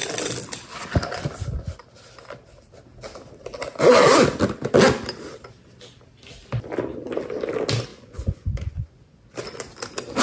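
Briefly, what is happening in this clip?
A zipper on a hard-shell pencil case being pulled open in several short runs, with scraping and rubbing of the plastic case as it is handled.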